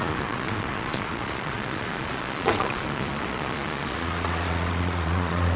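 Someone rummaging through a shoulder bag: faint handling rustles and a couple of small clicks over a steady hiss, with a low hum coming in about halfway through.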